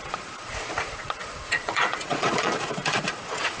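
Light metallic clicks and taps of a cotter pin being worked into the deck-hanger rod of a riding lawn mower. They come as a scattered run starting a little under two seconds in, the loudest near the start of the run.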